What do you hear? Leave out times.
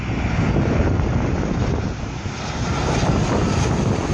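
Jet airliners on landing approach passing low overhead: loud, steady jet engine noise that swells and eases, with high whines gliding down in pitch.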